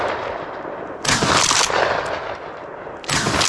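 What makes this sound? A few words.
shotgun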